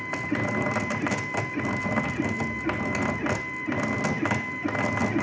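Diamond drag bit on a BobsCNC E4 CNC router scraping an etched line into glass: a harsh, gritty scratching full of small irregular clicks, with a steady high whine over it. It sounds like fingernails on a chalkboard magnified times 10.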